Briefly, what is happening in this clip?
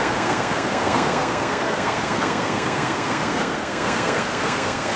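Small rocky waterfall rushing steadily, its churning water close at hand.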